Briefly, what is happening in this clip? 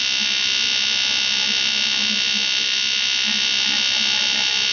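Steady, high-pitched buzz of an AC TIG welding arc from an Eastwood TIG 200 AC/DC, laying a bead on 1-inch-thick 6061 aluminum.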